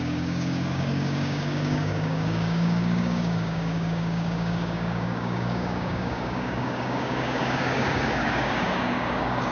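ADL Enviro 200 single-deck bus's diesel engine droning as it pulls away and drives off, its engine note fading after about four seconds. Road noise from a passing car swells near the end.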